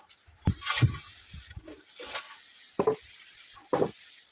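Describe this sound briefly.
Teak planks being handled and fitted together: irregular wooden knocks, thumps and scrapes.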